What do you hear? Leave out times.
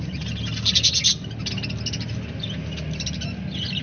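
Budgerigars chirping.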